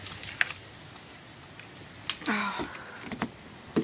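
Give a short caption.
Scattered light clicks and crunches of hands and feet moving in snow while a broken plastic headset is handled.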